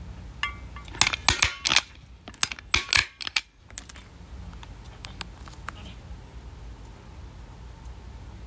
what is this
Sound effects > Human sounds and actions
A stapler for when you need it.